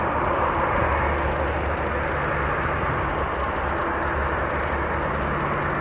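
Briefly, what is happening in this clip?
Boeing 777-300ER airliner on final approach, its two GE90-115B jet engines making a steady, even jet noise that holds at one level as it descends toward touchdown.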